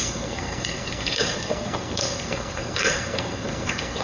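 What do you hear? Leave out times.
A person gulping down Kool-Aid from a glass jar.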